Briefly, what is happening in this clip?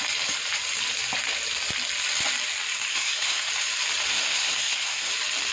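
Sliced onions and garlic frying in hot oil in a non-stick pan, a steady sizzle, stirred with a wooden spatula that gives a few light taps and scrapes against the pan.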